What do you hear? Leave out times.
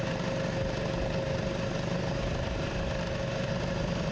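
Baja Dirt Bug mini bike's small single-cylinder engine running steadily at full throttle under a rider. The throttle stop screw is set so that it tops out at about 16 mph.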